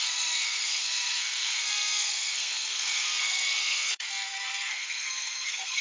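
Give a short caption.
Angle grinder with a twisted wire wheel running against rusty steel, stripping rust and old paint down to bare metal. A steady hissing scour over a motor whine that wavers in pitch as the wheel is pressed into the metal. It breaks off briefly a few times.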